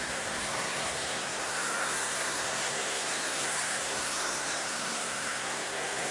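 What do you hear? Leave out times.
Electric RC sprint cars racing around a dirt oval: the whine of their 13.5-turn brushless motors rises and falls again and again over a steady hiss.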